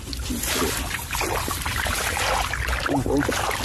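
Wind rumbling on the microphone, with rustling and wet squelching from hands and bare feet working through grass and mud.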